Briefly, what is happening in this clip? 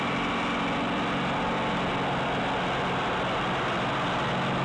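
Massey Ferguson 1155 tractor's Perkins V8 diesel engine running flat out under full load, pulling a weight-transfer sled and belching black smoke. It is very loud, with a steady pitch throughout.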